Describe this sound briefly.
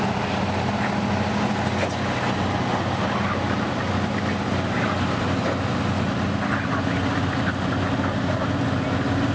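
Ford lawn tractor engine running steadily under load as it pulls a weight-transfer sled.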